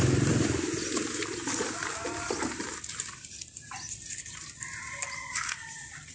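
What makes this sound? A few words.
vehicle engine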